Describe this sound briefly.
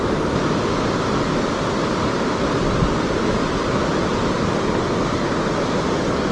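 Steady rush of river water flowing.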